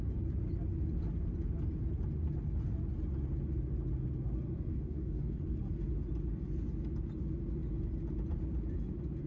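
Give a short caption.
Steady low rumble of a moving vehicle.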